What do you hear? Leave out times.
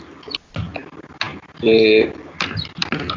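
Irregular light clicking at a computer, about a dozen scattered clicks.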